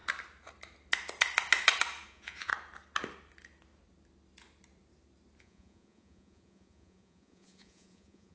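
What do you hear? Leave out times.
Plastic makeup palettes and cases being handled, clicked and pried open.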